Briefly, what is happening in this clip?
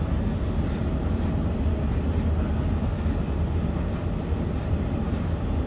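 Dubai Tram running, heard from inside the car: a steady rumble of wheels on rail.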